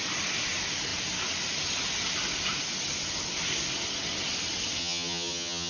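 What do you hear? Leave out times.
Steady hiss of background noise, strongest in the upper range, with no distinct machine tone or rhythm.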